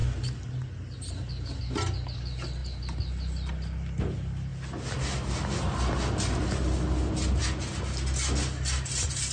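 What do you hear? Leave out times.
Diesel engine idling.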